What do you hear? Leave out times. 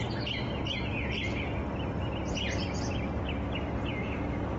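Many small songbirds chirping and calling at once, short high notes packed close together, over a steady low background hum.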